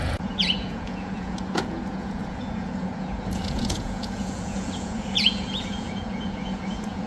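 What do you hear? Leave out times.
A steady low hum.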